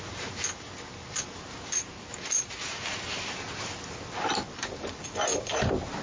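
Four sharp, ringing metal clinks, then a run of knocks and a dull thump as a steel bench vise is opened and a freshly soldered PL-259 connector with its antenna rod is taken out.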